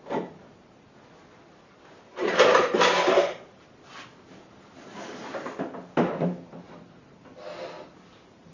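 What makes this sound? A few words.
electric drill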